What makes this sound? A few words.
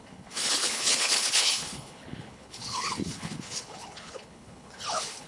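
cat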